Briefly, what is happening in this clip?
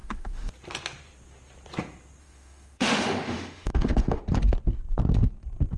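Repeated thunks, knocks and clatter of plastic trim panels, hoses and tools being pulled off and handled in a car's engine bay, in separate bursts with several abrupt breaks.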